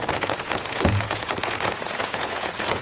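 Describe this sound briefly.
Steady rain falling, a dense patter of drops with many small sharp ticks.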